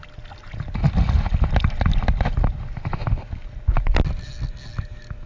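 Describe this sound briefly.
Water sloshing and splashing as hands dip into the river and a fish splashes at the surface, with irregular knocks and clicks of handling close to the microphone.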